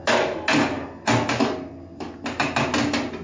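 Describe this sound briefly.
Chrome wire oven rack clattering against the metal cavity of an oven-toaster-grill as it is fitted in and slid along the rack guides.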